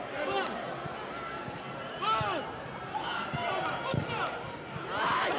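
Football match sounds from the pitch: scattered shouts and calls from players and the crowd, with a sharp ball kick about three and a half seconds in.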